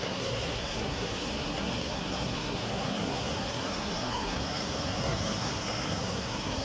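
Steady rushing of a muddy river in full flood, churning fast around the piers of a concrete bridge.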